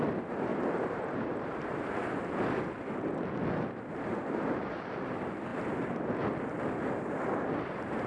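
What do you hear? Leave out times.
Wind buffeting a helmet-mounted camera's microphone during a fast downhill run, mixed with the steady hiss of sliding over groomed snow.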